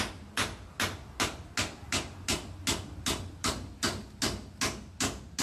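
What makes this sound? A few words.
hammer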